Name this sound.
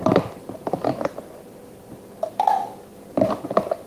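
kitchen utensils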